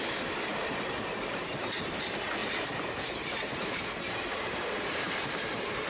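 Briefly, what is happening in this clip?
Grade-crossing bell ringing steadily as ALCo 2-8-2 steam locomotive #40 approaches.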